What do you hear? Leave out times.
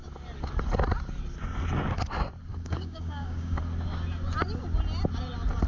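Speedboat engine running steadily, its low drone continuous under wind and water noise.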